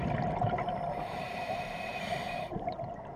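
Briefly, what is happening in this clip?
Scuba diver breathing through a regulator underwater, heard muffled through a waterproof camera housing.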